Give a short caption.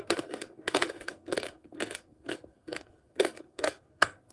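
A block of white pressed chalk being bitten and chewed: a rapid run of sharp, crisp crunches.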